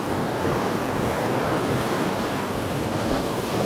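Steady, even wash of ocean surf.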